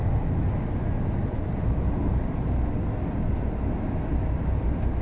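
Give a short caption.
Steady road and engine rumble heard from inside a car cruising at a constant speed on an open road.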